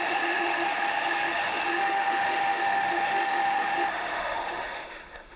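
Milling machine spindle running steadily with a whine, driving a centre drill that spots bolt-hole positions in an aluminium bar. About four seconds in the sound fades away, nearly gone by the end.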